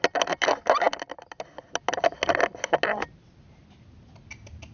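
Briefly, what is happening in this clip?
Handling noise from a small camera being moved and set in place.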